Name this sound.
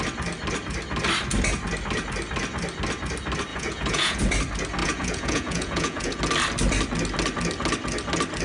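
hit-and-miss engine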